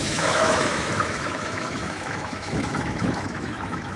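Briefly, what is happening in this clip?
Kitchen tap water running into a plastic bowl at the sink.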